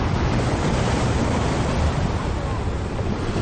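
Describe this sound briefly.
Sea surf breaking and washing over rocks.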